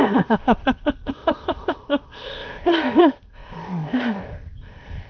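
A hiker laughing in a quick run of breathy bursts for about two seconds, then sighing and gasping for breath, winded from a steep uphill climb.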